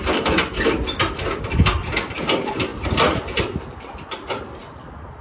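Ratchet strap being worked to tie a vehicle down on a car trailer: a fast, irregular run of sharp clicks that stops about four and a half seconds in.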